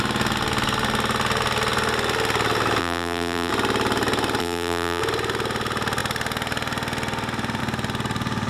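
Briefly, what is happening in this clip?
Kubota ZT155 walking tractor's single-cylinder diesel engine running steadily while pulling a trailer loaded with rice sacks through mud.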